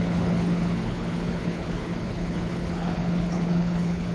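R211A subway car standing in the station with its doors open, its onboard equipment giving a steady low hum over a constant rushing noise.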